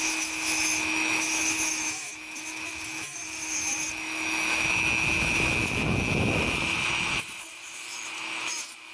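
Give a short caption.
Small rotary tool spinning up and running with a steady high whine.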